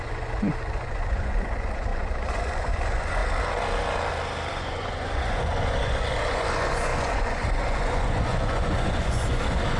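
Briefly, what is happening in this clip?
Dual-sport motorcycle engine running under way, with wind rush on the microphone.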